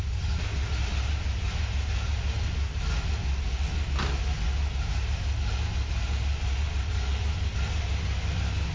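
1971 Dodge Demon's 318 cubic-inch V8 idling steadily as it warms up after a fresh start. A single brief click is heard about four seconds in.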